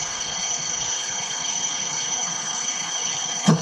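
A steady high-pitched electrical or mechanical whine, with one sharp knock about three and a half seconds in.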